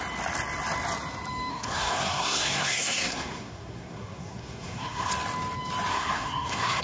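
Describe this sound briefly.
Panda Tetra K1 RC crawler's small electric motor and drivetrain whining in spurts as it climbs slick, rain-wet dirt.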